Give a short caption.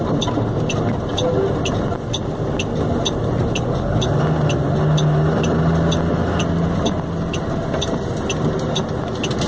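Steady engine and road noise heard inside a vehicle's cab while driving in traffic.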